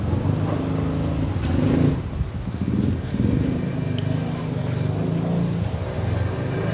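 Motor vehicle engines running steadily as traffic passes, their low drone drifting slowly in pitch, with a brief louder rush about one and a half seconds in.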